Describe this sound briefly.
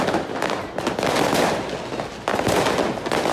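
Fireworks and firecrackers going off in a dense, unbroken barrage of many overlapping bangs and crackles.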